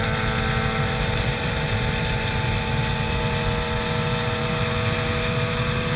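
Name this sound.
motorcycle engine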